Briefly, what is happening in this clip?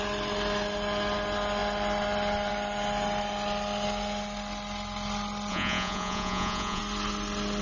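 Battery-electric 800-size scale RC helicopter in flight: its main rotor and electric motor give a steady hum and whine that holds an even pitch throughout.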